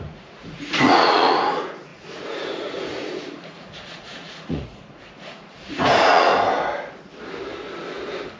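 A man breathing hard while exercising: two loud, forceful exhales about five seconds apart, one with each rep, each followed by a quieter breath in.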